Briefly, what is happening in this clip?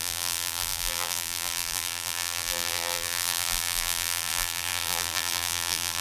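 Spinach and bacon sizzling in hot oil in a frying pan, the spinach wilting in the water left on it from washing. A wooden spatula stirs and turns the leaves, with occasional light taps against the pan.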